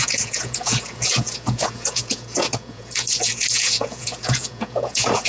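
Wrapped trading-card packs and the cardboard of a 2014 Panini Prestige football hobby box rustling and crinkling as the packs are pulled out by hand and stacked, a quick, irregular run of crackles and light taps.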